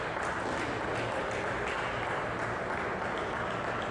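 Audience applauding a won point in a table tennis match: steady, dense clapping.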